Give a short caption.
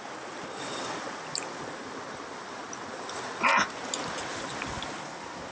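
South Fork of the Kern River running steadily over rocks close by.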